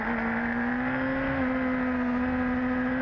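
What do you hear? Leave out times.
A racing superbike's engine, heard from on board, under load through corners.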